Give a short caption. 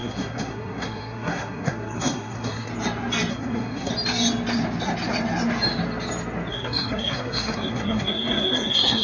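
Liebherr 936 crawler excavator travelling on its steel tracks: the diesel engine runs steadily under the clanking and squealing of the track links.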